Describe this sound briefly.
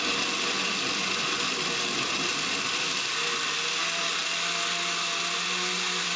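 Oster glass-jar blender motor running steadily, pureeing chunks of bitter melon in water.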